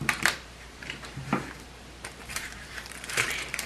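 Diamond painting canvas and its clear plastic protective film being handled and smoothed flat: a few short, scattered crinkles and rustles.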